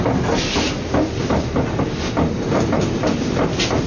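1972 Kone Asea Graham inclined elevator car travelling down its incline: a steady low rumble with rattling knocks about three or four times a second as the car shakes. A short hiss comes about half a second in.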